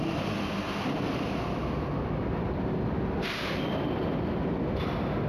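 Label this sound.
forging machinery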